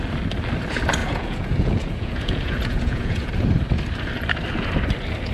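Mountain bike rolling down a dirt trail: a steady rumble of tyres on dirt with wind buffeting the microphone, and the bike's frame and chain rattling in quick sharp clicks over the bumps.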